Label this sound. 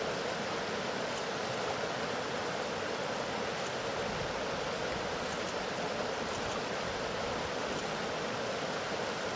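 weir water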